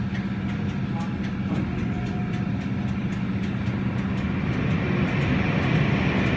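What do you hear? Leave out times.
Automatic car-wash tunnel equipment running: a steady low motor hum under the spray and the rotating cloth brushes.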